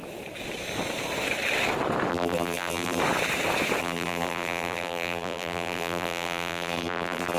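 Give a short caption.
Skis sliding over soft spring snow, with wind rushing on the helmet microphone as the skier picks up speed. It builds from near quiet.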